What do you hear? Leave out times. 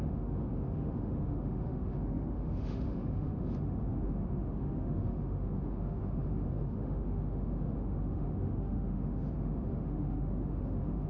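Steady cabin noise inside an Airbus A220 in flight, the rush of airflow and its Pratt & Whitney geared turbofan engines, heavy at the low end and unchanging throughout.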